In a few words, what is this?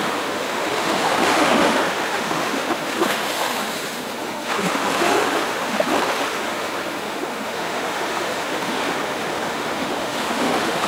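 water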